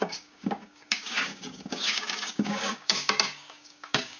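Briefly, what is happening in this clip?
Irregular knocks and taps on the kitchen-cabinet carcass.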